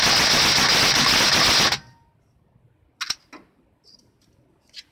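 Tokyo Marui next-generation electric airsoft rifle, custom-tuned for speed, firing a long unbroken string of shots at a very high rate, stopping abruptly about one and a half seconds in. A few single clicks follow as the rifle is handled.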